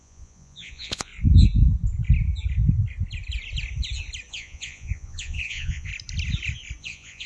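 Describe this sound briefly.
Purple martins twittering in flight: many rapid chirps and warbling calls, on and off throughout. Under them a steady high tone, and several bursts of low rumble on the microphone.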